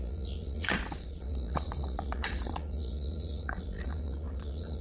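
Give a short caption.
Green-lipped mussel shells clicking and knocking as they are handled and scraped with a knife in a bowl of water, with a dense run of clicks in the later part. A bird chirps repeatedly in the background.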